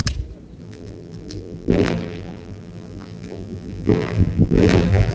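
Glock 19 9mm pistol firing at steel plates: a single shot about one and a half seconds in, then a fast string of three or four shots near the end, the loudest among them.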